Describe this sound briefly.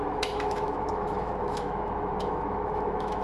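Black rubber gloves being pulled on over latex gloves and worked onto the fingers: scattered sharp snaps and clicks of the rubber over a steady hum.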